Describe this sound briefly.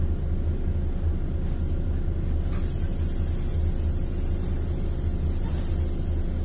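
Interior sound of a LiAZ-4292.60 city bus: its diesel engine runs steadily at low revs.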